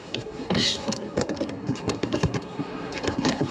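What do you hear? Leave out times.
Irregular knocks, taps and rattles on a plastic fishing kayak and tackle as a just-landed small smallmouth bass is handled aboard.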